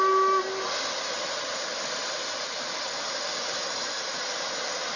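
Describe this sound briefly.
LMS Royal Scot class 4-6-0 steam locomotive 46100 running in with its coaches: wheel clatter and a steady high squeal as the train slows.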